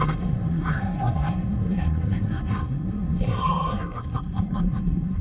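Boat engine running steadily with a low hum, under people's voices talking and calling, loudest a little past halfway.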